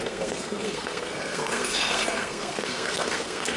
Erlangen, Deutschland, Neuweiher, Skating - skating
Skating and Icehokey
- olympus ls-5